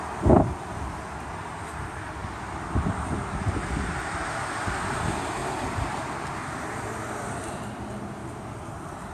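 Outdoor background noise of road traffic with wind on the microphone, steady throughout, with a short low thump about half a second in.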